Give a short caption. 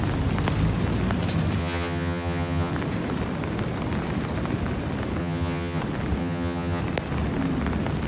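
Steady rain falling on wet pavement.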